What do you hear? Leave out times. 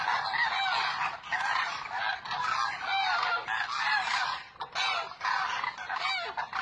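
A large flock of demoiselle cranes calling all together: a dense, unbroken chorus of overlapping calls, with a few brief lulls.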